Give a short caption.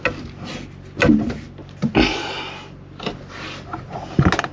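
Handling noises around a boat's raw-water strainer: scattered knocks, rubs and clicks.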